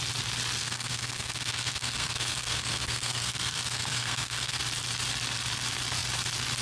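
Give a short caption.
Egg frying in a pan of stir-fried cabbage and bacon: a steady sizzling hiss with fine crackles, with a faint steady hum beneath.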